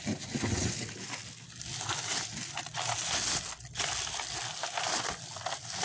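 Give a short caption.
Plastic bag crinkling and rustling as a handheld vacuum's black floor-brush attachment is unwrapped and handled, with scattered sharp clicks of hard plastic.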